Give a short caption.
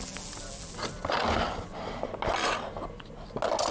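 Coins clinking and clattering onto a plastic lap desk as they are handed over and gathered: a run of light clicks and rattles.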